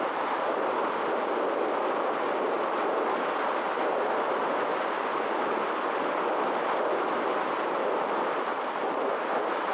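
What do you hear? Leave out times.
Steady rushing wind noise on an FPV aircraft's onboard camera microphone in flight, with a faint steady hum of the electric motor and propeller beneath it.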